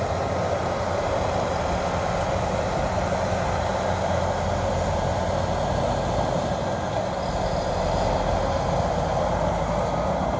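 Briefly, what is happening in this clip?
New Holland motor grader's diesel engine running under load, a steady heavy rumble.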